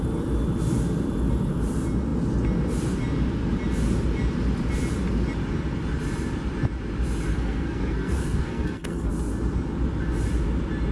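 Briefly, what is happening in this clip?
Steady low rumble of diesel locomotives idling in a rail yard.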